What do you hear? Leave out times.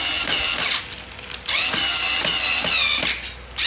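Small cordless electric screwdriver driving screws into a particleboard furniture panel, its motor whining in three runs.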